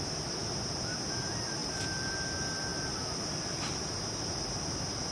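Steady high-pitched chorus of insects, with a faint thin whistle about one to two and a half seconds in. It gets abruptly louder near the end.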